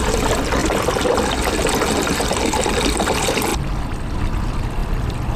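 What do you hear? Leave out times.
Kerosene pouring from a jerry can's spout through a funnel into a wick-type kerosene heater's fuel tank.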